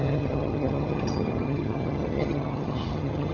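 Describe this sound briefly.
Hong Kong double-decker tram heard from on board: a falling whine and the rumble of the wheels on the rails die away as the tram slows to a stop, leaving a steady low hum.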